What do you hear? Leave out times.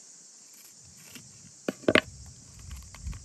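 A knife cutting green bell peppers on a wooden cutting board.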